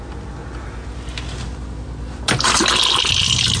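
Camper van cassette toilet flushing from its electric button: after a quiet start, water suddenly rushes into the bowl about two and a half seconds in and keeps running.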